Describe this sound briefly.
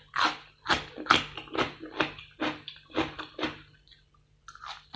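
A person chewing and crunching a mouthful of food.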